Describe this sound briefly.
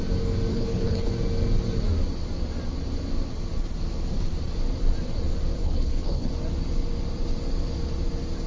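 City bus driving, heard from inside the passenger cabin.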